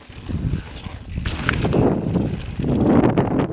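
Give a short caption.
Mountain bike riding over sandstone slickrock and rocky dirt: knobby tyres rolling and scrabbling, the bike clattering and knocking over ledges and loose stones, with wind buffeting the microphone.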